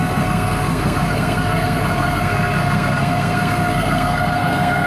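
Pickup truck engine idling steadily, with a steady whine over the low running.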